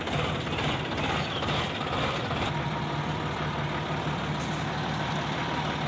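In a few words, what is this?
tractor engine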